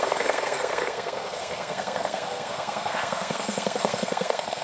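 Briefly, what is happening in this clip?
Boeing CH-47 Chinook tandem-rotor helicopter hovering with a sling-loaded Humvee: a rapid, steady blade chop that grows gradually fainter.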